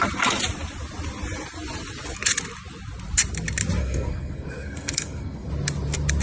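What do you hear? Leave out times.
Light clicks and rattles of measuring tools being handled: a spirit level and a metal tape measure.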